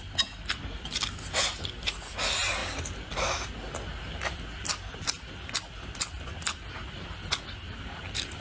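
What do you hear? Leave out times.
Close-up eating sounds: chewing and biting crisp food such as cucumber and green pepper with rice, many sharp crunches and wet mouth clicks. A few longer crunching or slurping bursts stand out.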